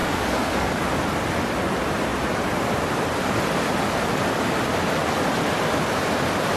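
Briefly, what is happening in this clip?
Creek water rushing and splashing over rocks in a shallow rapid, a steady, unbroken rush.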